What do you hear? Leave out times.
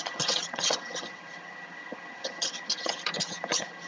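A sheet of paper handled on a metal counter: scattered short rustles and taps, over a faint steady high tone.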